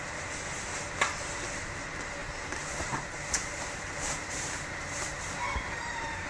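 A few light clicks of playing cards being handled and laid out on a carpet, over a faint steady hum. A short faint animal call comes near the end.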